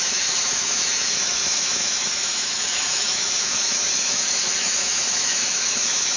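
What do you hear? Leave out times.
Ultra-high-pressure water jet (1000–2500 bar) blasting steel from a lance nozzle: a loud, steady hiss whose highest part wavers slowly as the jet sweeps the surface, with a faint steady hum beneath.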